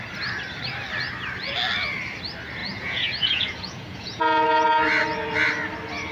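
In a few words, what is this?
train horn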